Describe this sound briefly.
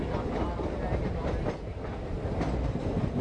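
Passenger train running at speed, heard from an open coach doorway: a loud, steady rumble of wheels on rail with the clickety-clack of the wheels over rail joints and points.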